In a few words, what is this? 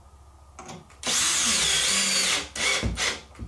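power tool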